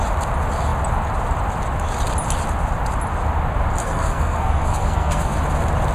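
Dogs moving about and rolling in grass: faint rustling and scattered light clicks over a steady low rumble.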